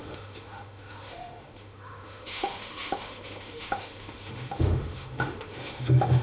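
Wooden spatula scraping dry-roasted whole spices, coriander seeds and peppercorns, around a nonstick kadai and sweeping them into a steel mixer jar, the seeds rattling and skittering over the pan. A few dull knocks sound near the end.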